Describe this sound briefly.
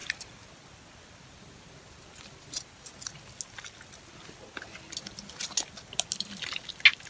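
Thick, glossy slime being kneaded and pressed by hand in a plastic tray, giving irregular sticky clicks, pops and squelches.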